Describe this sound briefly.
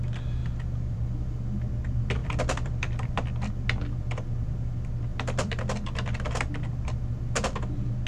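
Typing on a computer keyboard: a few light clicks.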